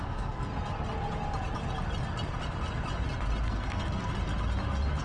Against Bolsonaro, people bang pans and scream at the windows of their apartments at night in downtown Belo Horizonte, in JK Building.
2nd Day of protests in face of the crisis triggered by the Brazilian president after his actions when COVID-19 started to spread throughout the country.
Recorded on a Zoom H5 Recorder